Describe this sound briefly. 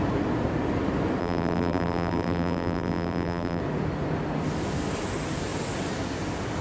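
Alco-engined diesel locomotive 4501 arriving.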